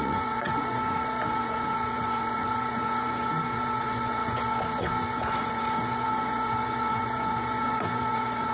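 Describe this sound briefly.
Electric meat grinder motor running steadily with a constant hum while ground venison is pushed through its stuffing tube into a freezer bag.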